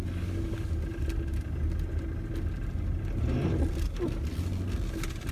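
Pickup truck driving slowly across a field, heard from inside the cab: a steady low engine and road rumble.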